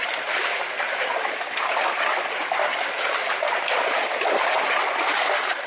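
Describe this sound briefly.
Lagoon water lapping and splashing against the dock pilings and platform: an irregular, continuous trickling and sloshing.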